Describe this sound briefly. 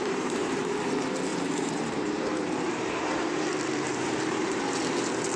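A field of limited late model stock cars racing, their engines running hard together in a loud, steady drone whose pitch keeps rising and falling as the cars circle the track.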